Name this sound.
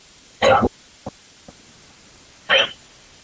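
cough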